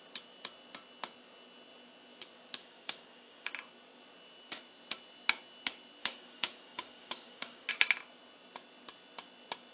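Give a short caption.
Hand hammer striking a hot steel bar on an anvil with sharp ringing blows, rolling the bar's end into a tight scroll.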